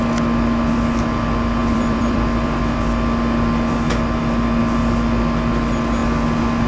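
Steady mechanical hum over a low even hiss, with a couple of faint ticks: room tone in the snake room.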